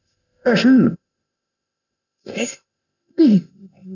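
Three short vocal sounds, the last one falling in pitch.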